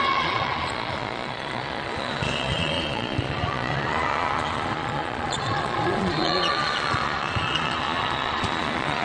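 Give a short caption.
Indoor volleyball play: balls being hit and bouncing on a court floor, and many short, high sneaker squeaks, over a steady hubbub of players' and spectators' voices.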